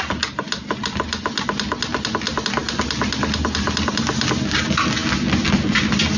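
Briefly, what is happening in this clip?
DogPacer dog treadmill running, its motor hum slowly getting louder.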